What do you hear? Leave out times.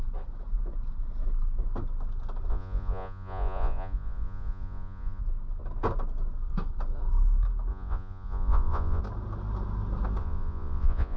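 A fishing boat's engine running with a steady low hum, under frequent sharp knocks and clatter as tuna and a multi-hook lure line are hauled over the gunwale and unhooked.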